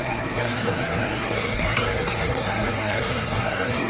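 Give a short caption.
EMS 7000smz2 vibrating microtome running with its blade oscillating for the Z-alignment measurement: a steady hum with a constant high whine, and a few light clicks.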